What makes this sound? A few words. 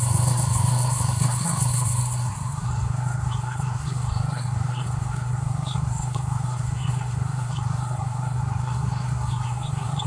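crickets and birds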